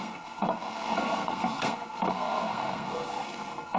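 Sewer inspection camera's push cable being pulled back out of the drain line, giving about half a dozen irregular knocks and clicks over a steady hiss, the loudest knock a little under two seconds in.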